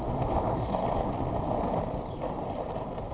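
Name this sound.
skateboard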